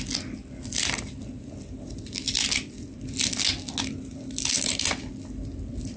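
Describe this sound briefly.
Fresh coriander stems and leaves being cut with a serrated kitchen knife.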